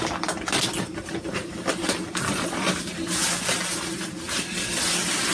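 Clear plastic wig packaging being handled, crinkling and rustling with scattered sharp crackles, growing into a denser crinkle about three seconds in.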